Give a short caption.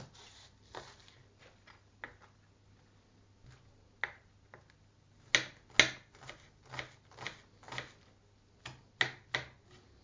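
Kitchen knife finely chopping green onions on a cutting board, each stroke a short sharp tap of the blade on the board.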